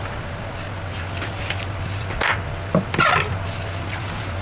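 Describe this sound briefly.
Sheets of kraft paper being handled on a paper cutter's board: a few short sharp rustles and knocks as the paper is slid and squared.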